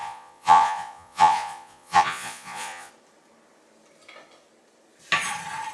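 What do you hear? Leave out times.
Chef's knife slicing a red bell pepper into strips on a wooden cutting board, each stroke ending in a sharp knock on the board.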